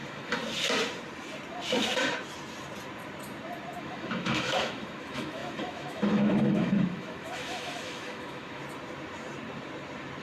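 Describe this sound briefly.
Kitchen utensils being handled on a counter: about a dozen separate knocks and clinks of pots, lids and jars being picked up and set down, irregularly spaced, over a steady low background hum.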